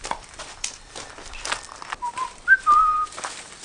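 A person whistling a short three-note phrase about two seconds in: a low note, a brief high note, then a held middle note. Faint rustling of plastic wrap as a wrapped steel wheel is handled.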